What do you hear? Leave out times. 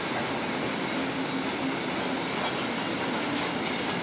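Freight train of tank, flat and covered sliding-wall wagons rolling past at speed close by: a steady, unbroken noise of steel wheels running over the rails.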